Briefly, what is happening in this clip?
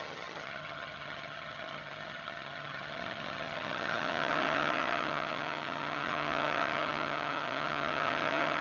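2003 Toyota Camry's 2.4-litre 16-valve VVT-i four-cylinder engine idling.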